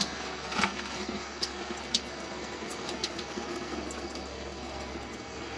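Hot engine oil draining from a loosened oil filter into a bucket below: a steady rushing pour with scattered small clicks.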